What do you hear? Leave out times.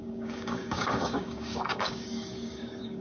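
A few light knocks and rustles of objects being handled.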